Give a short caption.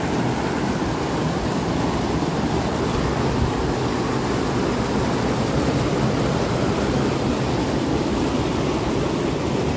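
Small waterfall on a mountain stream: a steady rush of water pouring over rocks.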